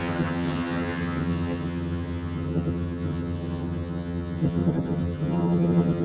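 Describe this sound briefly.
Two-wheeler engine running steadily while riding along a road.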